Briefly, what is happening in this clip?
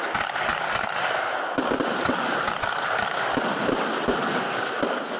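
Fireworks display.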